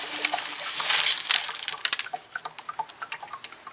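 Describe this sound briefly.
Thick grey silicon carbide grit slurry pouring from a rock tumbler barrel through a mesh sieve.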